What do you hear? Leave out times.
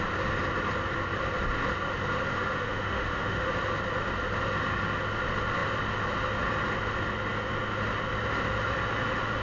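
Mondial Drift 125 motorcycle engine running steadily while riding at an even cruising pace, with a constant drone of engine tones over road and wind noise.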